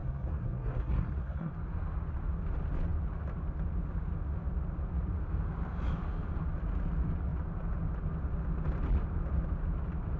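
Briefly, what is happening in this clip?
Car in motion heard from inside the cabin: a steady low rumble of engine and road noise, with a few short knocks and rattles from bumps along the way.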